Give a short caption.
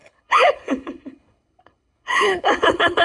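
An 11-month-old baby laughing.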